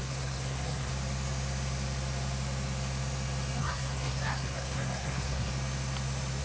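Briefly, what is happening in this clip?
A work truck's engine idling, a steady low hum that does not change.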